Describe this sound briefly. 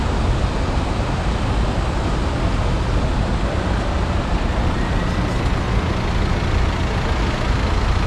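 City street traffic.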